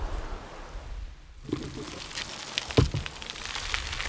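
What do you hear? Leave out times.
Wind buffeting the microphone in open air, a rushing noise over a low rumble.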